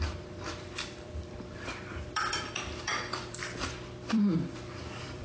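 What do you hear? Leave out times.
Eating at the table: a metal spoon clinking and scraping now and then against a small ceramic bowl.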